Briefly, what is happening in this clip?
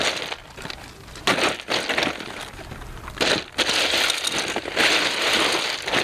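Ice cubes clattering and crunching in a canvas bucket cooler as cans and glass bottles are pushed down into them, in irregular bursts with clinks of glass.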